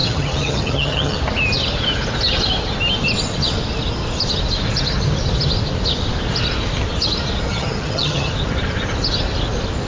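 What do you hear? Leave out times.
Small birds chirping and singing, many short quick calls overlapping, over a steady low rumble of outdoor background noise.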